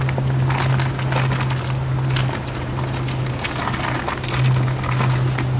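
Tarp fabric rustling and crinkling in scattered bursts as it is handled and pulled into place, over a steady low hum.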